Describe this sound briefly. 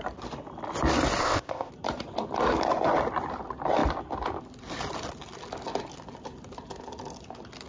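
Thin plastic takeout bag rustling and crinkling as it is opened and the food packages are taken out.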